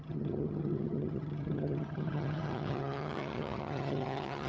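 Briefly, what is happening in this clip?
A motor vehicle's engine running and growing louder.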